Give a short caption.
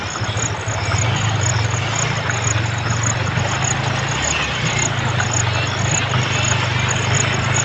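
Field crickets chirping in a fast, even, high-pitched pulse, with a faint steady low hum underneath.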